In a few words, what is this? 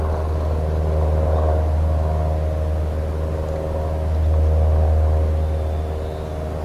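engine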